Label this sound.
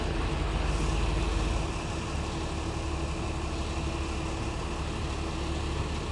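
boat engine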